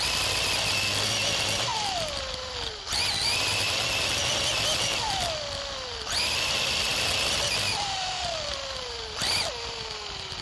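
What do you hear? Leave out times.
Dirt-track race car's engine heard from the cockpit at high revs.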